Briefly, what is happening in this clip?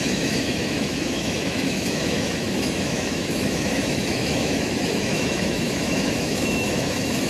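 Freight train of coal hopper cars rolling past: a steady rumble and clatter of steel wheels on the rails.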